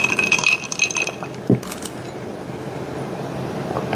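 Ice cubes clinking inside a glass mug of soda as it is lowered, in quick ringing clinks over the first second and a half. The mug is then set down on the table with one sharp knock.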